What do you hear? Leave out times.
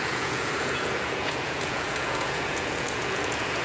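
Steady construction-site machinery noise: a continuous hum and rumble.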